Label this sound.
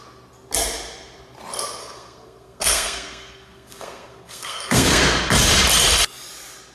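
barbell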